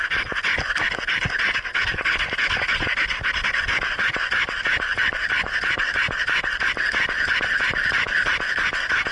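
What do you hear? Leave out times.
A dog panting rapidly and steadily as it runs, the breaths very close and loud because the camera is strapped to its muzzle.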